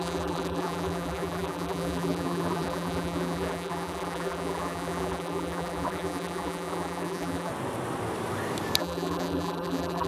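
Steady buzz of a large crowd of honey bees close to the microphone, many wingbeats blending into one even hum. The bees are piling up at their tree-cavity entrance, kept from getting in. A single brief click sounds near the end.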